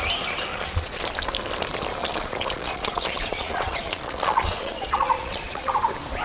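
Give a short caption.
Saffron milk poured from a cup into a pan of cooking chicken gravy, with light taps of a metal spatula against the pan.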